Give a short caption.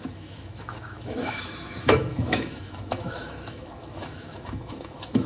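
Wallpaper being pressed and rubbed flat by hand against the wall behind a sink: paper rustling with a few sharp knocks.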